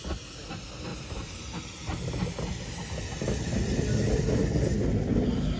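Narrow-gauge steam tank locomotive No. 762 'Lyn' passing close by: a steady steam hiss, with knocks from wheels and rails over a low rumble that grows louder as it goes past. The sound cuts off suddenly near the end.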